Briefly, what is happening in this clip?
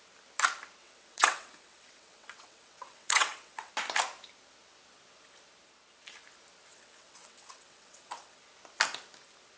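Clear, glossy light-blue slime being pressed and stretched by hand, giving off irregular sharp clicks and pops.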